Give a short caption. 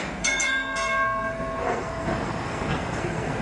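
Port paddle wheel of the paddle steamer Waverley, driven by her triple-expansion steam engine, churning through the water with spray splashing against the paddle box.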